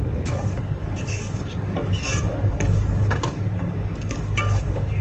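Steel spoon stirring thick rice pudding in a stainless steel pot, giving irregular light clicks and short scrapes against the pot, over a low steady hum.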